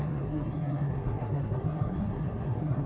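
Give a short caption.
Mercedes-Benz Actros truck's diesel engine idling steadily, heard from inside the cab as an even low rumble.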